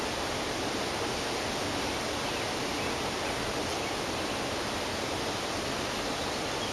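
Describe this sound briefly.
Steady, even rush of flowing water, with a few faint, short high ticks now and then.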